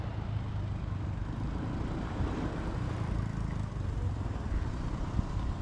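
Motorbike engine running steadily with a low, even drone.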